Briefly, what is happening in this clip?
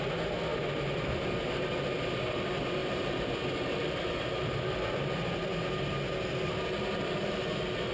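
Steady mechanical din of a large indoor kart-racing hall, even in level throughout, with faint voices in the background.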